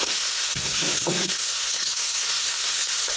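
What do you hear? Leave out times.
Minced meat and sliced onion sizzling in a nonstick frying pan.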